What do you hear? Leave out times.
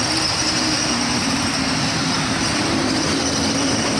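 Steady rush of river water churning over rocks, with a motor vehicle crossing the bridge overhead.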